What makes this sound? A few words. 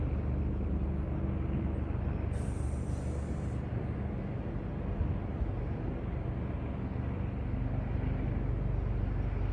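engine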